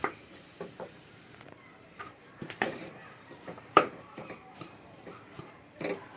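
A cooking utensil knocking and scraping against a wok while chopped vegetables are stir-fried, in scattered clicks and scrapes with one sharper knock about three and a half seconds in.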